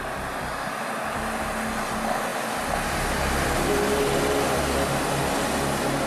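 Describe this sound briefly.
Car road noise, muffled as if heard inside the cabin.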